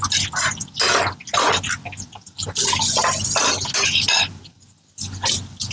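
Kitchen tap running and water splashing in irregular bursts as dishes are washed in the sink, over a low steady hum.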